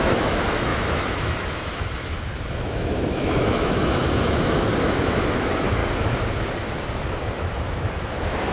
新城村, Xincheng Township - the waves
Sound of the waves, The weather is very hot
Zoom H6 MS+Rode NT4